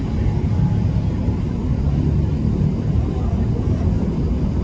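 Steady low rumble of background noise, with one short sharp click about four and a half seconds in.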